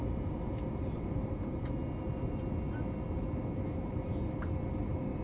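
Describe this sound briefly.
Steady rushing drone inside the cabin of an Airbus A321neo in flight.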